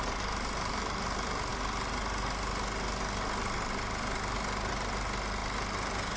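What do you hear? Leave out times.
Film projector running steadily, laid over a silent film as its soundtrack: a constant mechanical running sound with steady humming tones in it.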